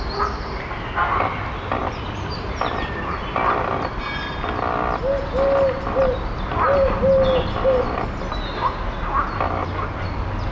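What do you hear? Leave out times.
Male mallard bathing: faint, irregular splashes and water flicks as it dips its head and throws water over its back. A bird coos in the background in repeated phrases of short, low notes, in two bouts.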